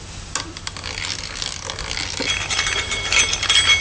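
Hand drill turning a step drill bit in a motorcycle's steel brake disc, enlarging a hole for a disc lock: light metallic scraping and clicking with the disc ringing, sparse at first and busier in the second half.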